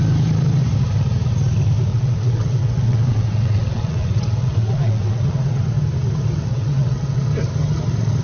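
Steady low hum of a motor vehicle engine running.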